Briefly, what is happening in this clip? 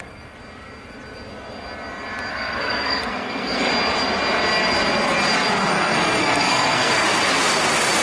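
A Cessna Citation Sovereign+ business jet's twin Pratt & Whitney PW306D turbofans at takeoff power as it climbs out and passes overhead.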